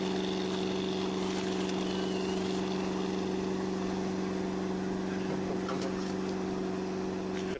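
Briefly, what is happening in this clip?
Inboard engine of a classic wooden speedboat running at a steady, even note that slowly fades.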